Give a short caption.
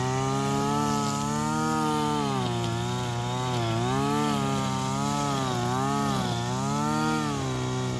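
Small two-stroke petrol engine of a Titan 26cc multi-tool strimmer running, its pitch rising and falling over and over as the throttle is worked while cutting.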